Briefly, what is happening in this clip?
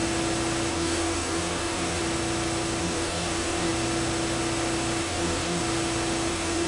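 Steady electrical hum with hiss on an otherwise empty soundtrack.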